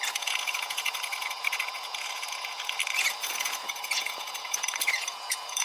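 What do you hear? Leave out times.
Fast-forwarded sound of plastic toilet-seat and bidet parts being handled and fitted: a quick, irregular run of clicks and high-pitched squeaks.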